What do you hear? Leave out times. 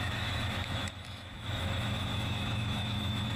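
GE ES44AC diesel-electric locomotives working a coal train as they approach, a steady low engine drone growing louder.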